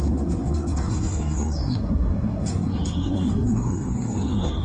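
Birds chirping: a few short high whistles, some falling in pitch, then longer held high notes, over a low steady rumble.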